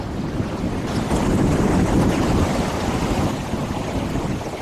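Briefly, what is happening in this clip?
Sea waves breaking and washing over shoreline rocks.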